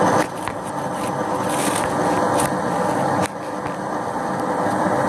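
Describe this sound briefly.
Steady rushing noise at a freshly lit gas stove burning under a soup pot, with a few light clicks and knocks.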